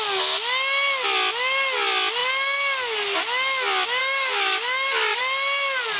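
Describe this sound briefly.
A handheld rotary tool fitted with a concave eye cutter is running at high speed with a steady whine.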